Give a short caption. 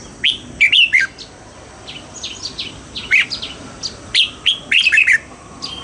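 Red-whiskered bulbul singing.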